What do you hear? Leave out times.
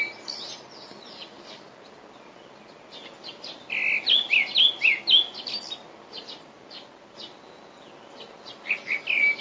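A small songbird singing in three short phrases of quick, sweeping chirps.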